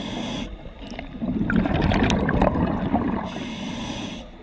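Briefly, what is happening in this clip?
Scuba diver breathing through a regulator underwater.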